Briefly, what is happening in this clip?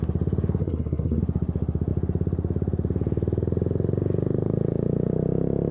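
TVS Apache RTR 200 single-cylinder engine running through an aftermarket Akrapovic exhaust, very loud, its pitch climbing slowly as the bike pulls along.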